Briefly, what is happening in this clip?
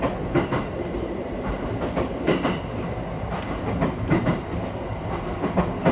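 A train running, heard from inside the carriage.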